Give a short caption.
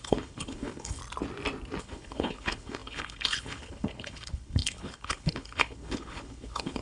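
Close-miked chewing and crunching, a person eating a meal of roasted beef bone marrow with steak and garlic bread, with many short crunches and bites following closely on one another.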